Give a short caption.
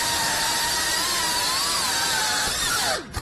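FPV quadcopter's brushless motors and propellers whining at a high pitch that wavers up and down with the throttle.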